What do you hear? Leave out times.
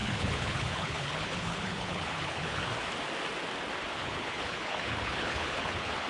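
Steady rushing of a flood-swollen creek.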